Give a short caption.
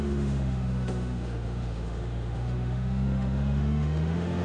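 4x4 SUV engines pulling up a dirt forest trail, the revs rising and falling as the throttle is worked.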